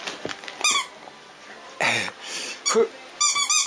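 Squeaky toy ball being squeezed in a German Shepherd's mouth: short high-pitched squeaks, one about a second in and a quick run of about four near the end, with a brief noisy burst in between.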